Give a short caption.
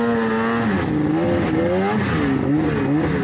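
Snowmobile engine running hard at a steady high pitch while climbing a steep snow slope.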